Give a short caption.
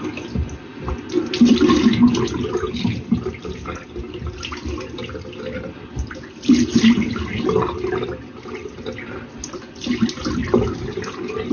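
Bathroom tap running into a sink with splashes as handfuls of water rinse the face after a wet shave.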